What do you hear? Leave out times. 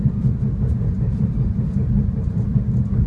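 Steady low rumble of a train running along the track, heard from inside the carriage.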